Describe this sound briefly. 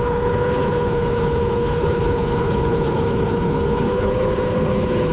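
Long-range 7-inch FPV quadcopter's brushless motors and propellers whining steadily in cruise flight: a high hum with overtones that holds a nearly even pitch, over rushing wind noise.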